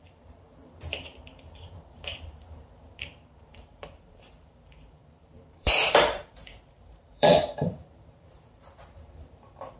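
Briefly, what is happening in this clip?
Pliers snipping stiff wire.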